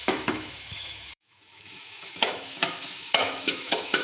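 Shredded jackfruit frying in hot oil in an aluminium pan, sizzling while a metal spoon stirs and scrapes it. There are several sharp scrapes and clinks in the second half. The sound cuts out for a moment just over a second in.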